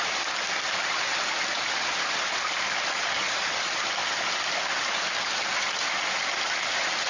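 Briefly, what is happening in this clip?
Steady rain falling on a window and roof, an even hiss of many drops.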